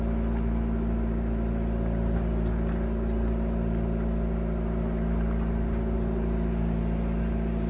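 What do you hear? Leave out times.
Engine running steadily at an even speed, a constant hum that never changes.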